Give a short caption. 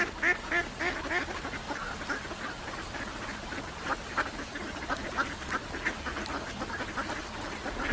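A flock of ducks quacking.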